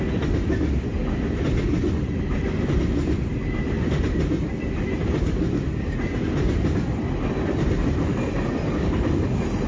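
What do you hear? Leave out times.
Tank cars of a freight oil train rolling past close by: a steady rumble of steel wheels on rail, with the repeated clicks of wheels passing over rail joints.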